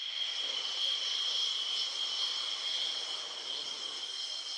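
MiG-29 Fulcrum's twin turbofan jet engines running at high power on the takeoff roll: a loud roar with a steady high-pitched whine over it.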